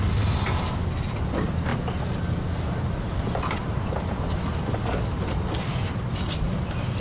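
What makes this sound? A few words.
car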